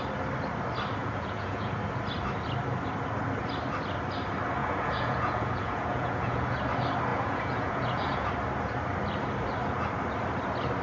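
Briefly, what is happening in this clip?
Small birds chirping over and over, short high chirps scattered throughout, over a steady low background rumble.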